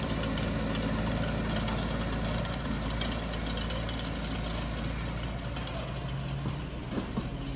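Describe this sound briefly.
Heavy diesel earthmoving machinery running steadily, from a bulldozer and dump truck at work.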